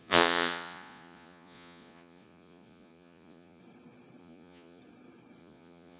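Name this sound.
gunshot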